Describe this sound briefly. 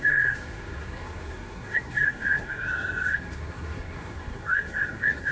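A person whistling clear notes in short phrases, each one a quick upward slide into a held note, repeated with pauses between.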